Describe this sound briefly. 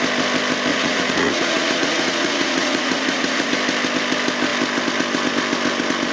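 Rockwell JLO L380 two-stroke engine running.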